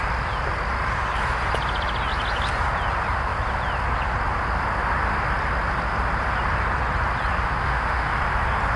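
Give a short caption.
Steady outdoor background hiss with a low rumble beneath, and a few faint short bird chirps now and then.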